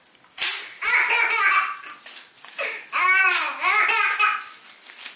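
Baby laughing in two spells of high, gliding squeals, after a short sharp rustle of paper being flapped about half a second in.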